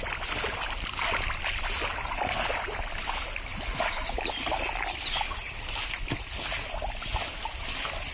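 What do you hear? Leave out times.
Legs and hands sloshing and splashing through thick mud and shallow water in a drained pond, in irregular bursts, with a few sharp knocks.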